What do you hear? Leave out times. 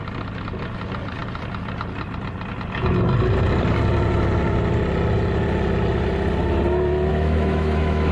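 Boat outboard motor running with a fast clatter.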